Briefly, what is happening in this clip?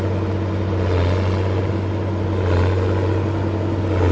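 Massey Ferguson 7495 tractor running under load while pulling a New Holland BB940 large square baler.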